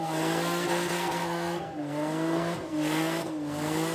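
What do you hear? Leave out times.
A car doing a smoky burnout or donuts: its engine held at high revs and its tyres squealing, the pitch wavering up and down as it spins, with a few brief dips where the revs drop.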